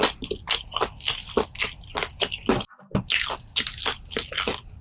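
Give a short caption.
Close-up chewing of crisp battered deep-fried anchovies, eaten whole with the bones: dense, irregular crunching.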